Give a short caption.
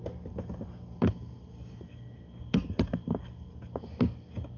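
Handling noise from a camera being shifted on a carpeted floor: scattered knocks and taps.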